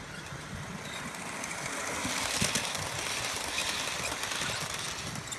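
Model train running past on the track, the rolling rumble of its wheels and motor swelling as the coaches pass and easing off toward the end, with light clicks over the track.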